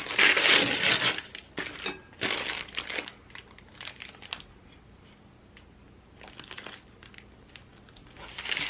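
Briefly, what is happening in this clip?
Parchment paper crinkling and rustling in repeated bursts as a sandwich is wrapped in it and handled. Before that, a few faint clicks over a low steady hum.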